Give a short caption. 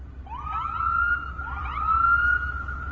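Police car siren giving short signals.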